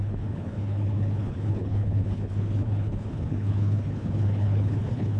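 Boat engines running hard at speed, a steady low drone that swells and eases slightly, mixed with water rushing past the hull and wind buffeting the microphone.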